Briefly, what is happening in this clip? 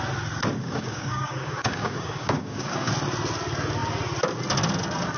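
Heavy cleaver chopping cooked meat on a thick wooden chopping block, with a handful of sharp knocks at uneven intervals, over the steady hum of an engine running.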